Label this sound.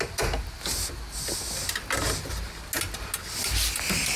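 knocks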